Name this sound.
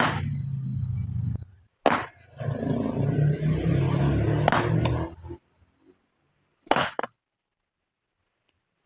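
sledgehammer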